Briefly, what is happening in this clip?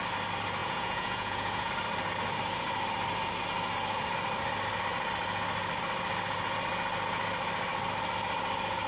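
Boutelje Honey Auger running steadily as it grinds blocks of crystallised honey: an even mechanical hum with a thin high whine.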